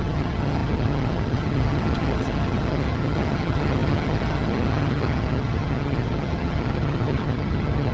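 Steady rumble and hiss of a vehicle driving on a paved road: tyre and wind noise at a constant speed.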